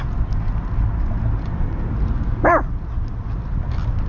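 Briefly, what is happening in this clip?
Steady low rumble of rolling along a paved path.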